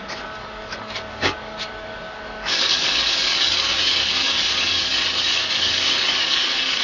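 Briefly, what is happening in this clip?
Flux-core wire welding.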